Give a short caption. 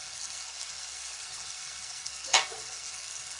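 Chopped onions frying faintly in oil in a pan, a steady sizzle. The wooden spoon stirring in green peppers gives a quick run of light taps against the pan.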